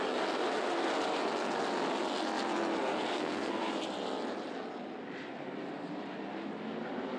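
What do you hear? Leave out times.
Pack of NASCAR K&N Pro Series stock cars racing, their V8 engines at full throttle.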